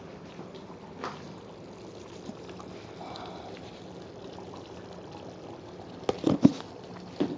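Thick yogurt-based chicken gravy bubbling at a boil on high heat, a steady soft bubbling with a few sharp pops, the loudest cluster about six and a half seconds in.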